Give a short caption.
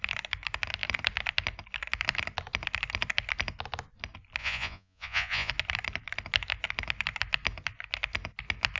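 Royal Kludge RK M65 mechanical keyboard in stock form, with its factory foam and lubed switches and stabilizers, typed on fast.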